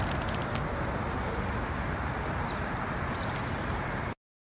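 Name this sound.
traffic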